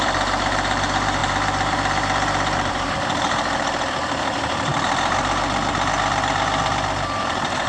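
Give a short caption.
Diesel engine of a 2001 Kenworth T800B truck tractor running steadily.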